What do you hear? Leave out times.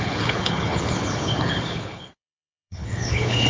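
Water running down a small stone garden cascade as a steady rush.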